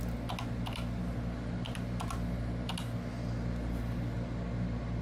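Computer keyboard being typed on, slowly: about eight separate keystroke clicks spread over the first three seconds as a short word is entered, over a steady low hum.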